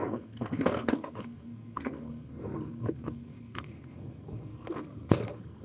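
Paper rustling and crinkling as hands handle and press flat a folded paper card on a wooden table, with a single sharp knock a little over five seconds in.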